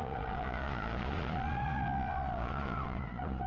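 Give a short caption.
Several roller-coaster riders screaming in long, wavering cries over the steady rumble of the coaster train running on its track.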